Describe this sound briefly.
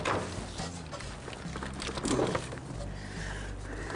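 Handling noise under the hood: gloved hands moving hoses and parts by the radiator, with a couple of short knocks.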